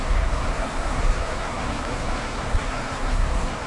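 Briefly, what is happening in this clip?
BMW M550i's twin-turbo V8 idling as the car creeps under remote-control parking, with a gusty low rumble underneath.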